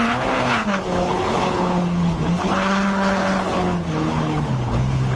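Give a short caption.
Onboard sound from inside a folkrace car's cabin: the engine runs hard, its note climbing and dropping again and again as the car accelerates and lifts around the track.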